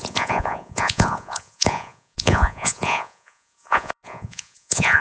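A woman whispering in Japanese close to a handheld recorder's microphones, in short phrases with sharp clicks between them.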